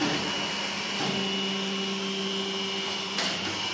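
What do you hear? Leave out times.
Paper plate making machine running: a steady electric motor hum with a high whine, with three sharp clacks spaced unevenly through it.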